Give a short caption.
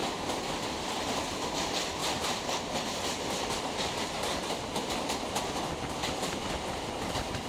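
New York City subway train running along a steel bridge: a steady rumble with a dense, rapid clatter of wheels over rail joints. It is heard from a car moving alongside, with the car's own road noise mixed in.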